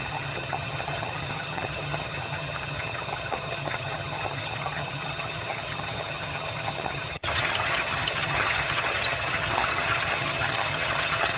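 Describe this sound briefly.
Whole chicken deep-frying in hot oil in a pan: steady bubbling and sizzling.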